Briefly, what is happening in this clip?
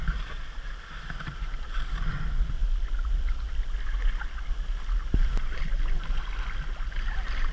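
Water lapping and splashing around a sea kayak as it is paddled through choppy water, over a steady low rumble of water and wind on the camera.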